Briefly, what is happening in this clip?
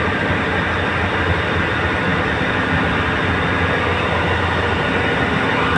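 A boat's engine running steadily, heard from on board: a constant low drone with a steady hum of several tones.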